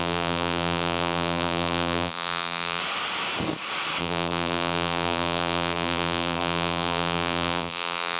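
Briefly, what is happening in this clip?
Handheld angle grinder with a thin cutting disc, switched on and running at full speed: a loud, steady high-speed whir with a few brief dips.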